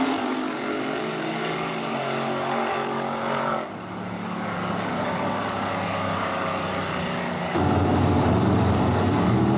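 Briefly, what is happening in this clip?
Drag-racing gassers, one a 1938 Chevy truck, launching side by side at full throttle. The loud engines rise in pitch in repeated sweeps and drop back, with sudden changes in sound where one run gives way to the next.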